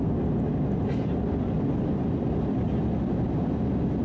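Airbus A320 cabin noise, heard from a window seat over the wing: a steady, loud rumble of the jet engines and airflow as the airliner climbs out after takeoff.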